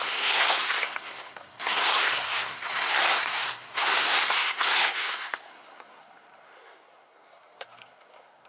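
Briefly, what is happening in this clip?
A hooked clip-removal tool clicking and scraping against the plastic steering-wheel trim.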